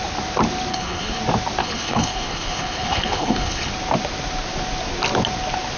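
Rowboat oars working in their oarlocks: a series of irregular wooden-metal knocks and creaks with the strokes, with water splashing off the blades. The sharpest knocks come about half a second in and again near the end.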